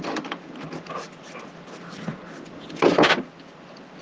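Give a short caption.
Scattered clicks, scrapes and light metallic clinks of small hand work: an Allen key, bolts and metal mounting brackets being handled as a trim router and its mount are unscrewed from a CNC machine's Z-axis plate.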